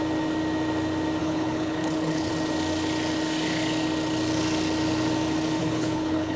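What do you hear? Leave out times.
Flatmaster drum sander switched on with a click, its motor spinning up to a steady whine. A thin fretwork piece is fed across the 180-grit drum in three gentle passes, each adding a sanding hiss.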